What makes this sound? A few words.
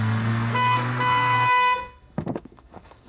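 car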